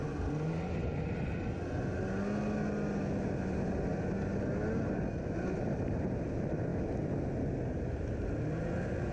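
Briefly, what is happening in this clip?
Polaris snowmobile engine running under way, its pitch rising and falling again and again as the throttle is worked, over a loud steady rush of wind and track noise.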